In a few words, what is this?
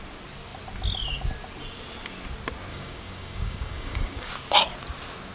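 bird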